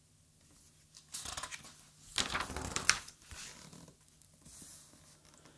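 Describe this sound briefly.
A page of a large hardcover art album being turned by hand.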